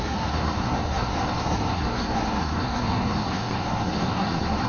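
Steady din of a construction site: a continuous low machinery rumble with a broad noisy wash over it.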